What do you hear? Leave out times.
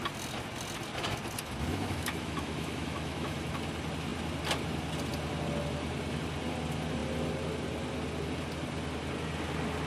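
Indy-style open-wheel race car's engine heard from on board.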